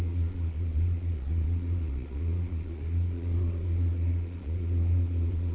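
Loudspeaker driven with a low bass tone, giving a deep hum whose loudness wavers; the cone carries a layer of water set into standing ripples.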